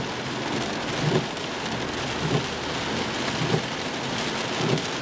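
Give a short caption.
Heavy rain pelting a car's windshield and roof, heard from inside the cabin.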